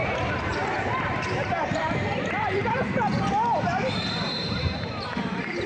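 A basketball bouncing on a hardwood gym floor among the shouts and chatter of players and spectators, all echoing in a large hall. About three and a half seconds in, a referee's whistle sounds once for about a second, stopping play.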